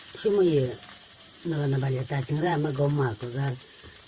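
Food sizzling steadily as it fries, with a voice talking in a few short phrases over it.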